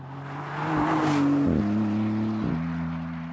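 Maserati MC20's twin-turbo V6 accelerating hard as the car drives past. It is loudest about half a second in as it goes by. Two quick upshifts drop the engine note about one and a half and two and a half seconds in, and the sound fades as the car moves away.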